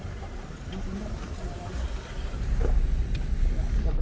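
Low, steady motor-vehicle rumble that grows louder about halfway through, as from a car moving on a rough track.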